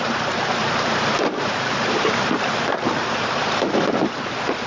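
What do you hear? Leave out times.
Hollow bamboo poles knocking and clattering against each other as they are handled and stacked, many sharp knocks over the steady rush of a stream and small waterfall.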